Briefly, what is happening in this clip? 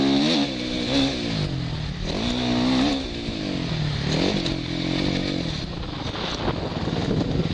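Suzuki RM-Z450 four-stroke single-cylinder motocross engine heard from the rider's helmet, its revs rising and falling several times as the bike accelerates, shifts and slows for corners, with a steady rush of wind.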